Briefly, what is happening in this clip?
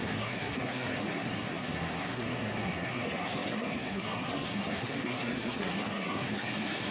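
Mobile truck-mounted rice mill running steadily under load as it mills palay, hulling off the husks: a loud, even mechanical din with a steady engine hum beneath it.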